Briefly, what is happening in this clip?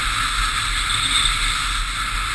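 Wind and road noise rushing over a motorcycle-mounted camera, fading steadily as the bike slows and rolls off onto the gravel shoulder.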